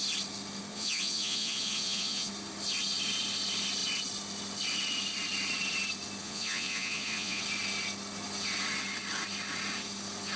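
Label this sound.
lathe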